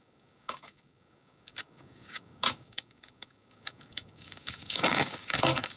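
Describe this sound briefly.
Plastic shrink wrap on a CD jewel case being slit with a pointed tool and pulled off. Scattered small scratches and clicks.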